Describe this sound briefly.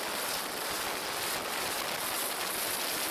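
Motorboat under way: a steady rush of wind and water over the engine noise.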